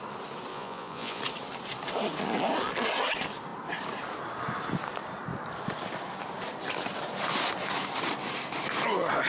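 Rustling, scuffing and rasping of clothing and rubber wellington boots being pulled on and shifted on gravel, with a louder surge about two and a half to three and a half seconds in and another near the end.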